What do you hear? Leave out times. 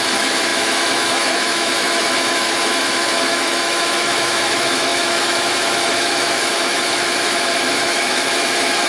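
Thermomix food processor blending blackberries at speed 10, a loud steady motor whine as the blades crush the berries and their seeds.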